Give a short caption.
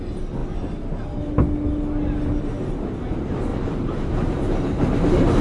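MTA R142A subway car running on the 4 line, heard on board with its HVAC off: a steady rumble of wheels on rail with rail-joint clicks.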